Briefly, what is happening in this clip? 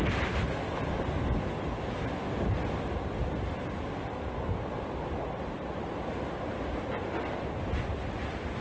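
Strong typhoon wind buffeting the microphone with a loud, heavy rumble.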